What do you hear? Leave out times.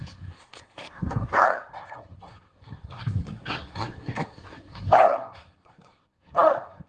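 Corgi barking several short times in play.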